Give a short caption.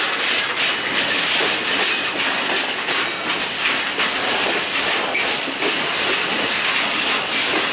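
Loaded open coal wagons of a freight train rolling past: a steady clatter of many wheels over the rail joints, with the rumble and rattle of the wagons.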